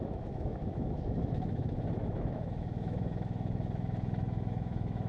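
Golf cart driving along a track: a steady low drone from the cart under a rough rumble. The drone eases briefly about half a second in, then comes back.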